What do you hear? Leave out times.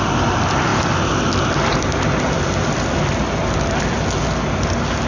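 Steady running of a rotator tow truck's heavy engine and winch dragging a submerged car through the river.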